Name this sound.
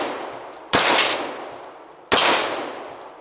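pistol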